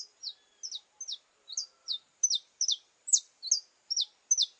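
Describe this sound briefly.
Saffron finch (canário-da-terra) singing.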